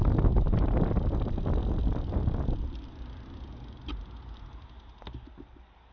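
Wind buffeting the microphone of a bicycle-mounted camera while riding: a loud rumbling rush that drops off sharply about two and a half seconds in. Quieter road and tyre noise remains, with a couple of faint clicks.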